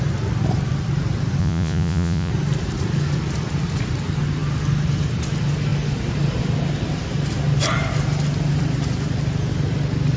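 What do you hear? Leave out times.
Steady low rumble throughout.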